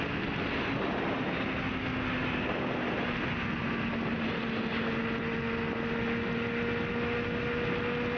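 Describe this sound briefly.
Motorcycle engine running at a steady highway cruise, under heavy wind rush on the microphone. The engine note sags slightly.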